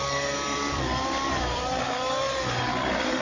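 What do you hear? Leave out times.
T-Rex 700 radio-controlled helicopter spooling up.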